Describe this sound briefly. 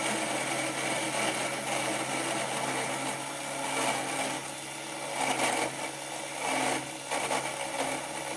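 Cheap 775 DC motor spindle belt-driving a 10 mm end mill through metal: a steady motor tone under harsh cutting noise that swells and eases as the cut is fed in by hand.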